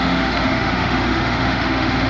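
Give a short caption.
Diesel tractor engines running steadily under load while pulling rear scraper blades to level ploughed soil.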